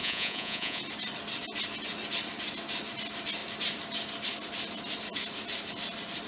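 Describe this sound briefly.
Whole nutmeg being grated by hand on a small grater.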